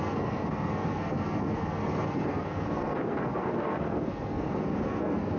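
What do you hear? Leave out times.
Eight-cylinder Mercedes diesel engine of a John Deere 350C articulated dump truck running steadily.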